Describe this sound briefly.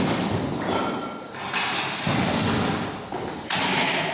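Karate breaking strikes smashing stacks of tiles.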